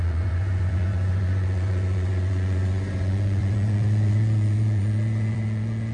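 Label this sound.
aircraft tug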